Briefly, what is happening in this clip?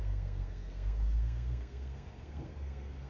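Low rumble of a passing motor vehicle.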